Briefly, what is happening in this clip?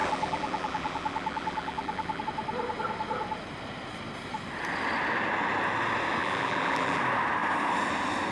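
Road traffic on a multilane city street.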